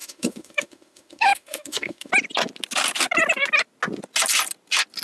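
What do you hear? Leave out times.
Irregular metallic clinks and rattles as a QuickJack lift's hydraulic hoses and fittings are handled.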